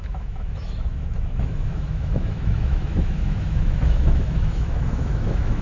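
Suzuki car driving, heard from inside the cabin: a steady low rumble of engine and road noise, with wind buffeting the microphone.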